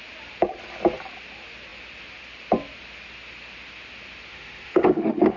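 Kitchenware being handled: a few separate knocks that ring briefly, then a quick run of clatters near the end, over a steady hiss.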